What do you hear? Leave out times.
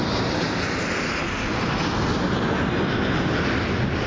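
Airbus A330-300 airliner's Rolls-Royce Trent 700 turbofan engines on final approach, a rumble growing steadily louder as the jet closes in and passes.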